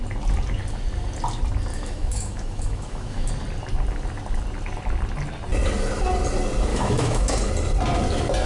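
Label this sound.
simmering curry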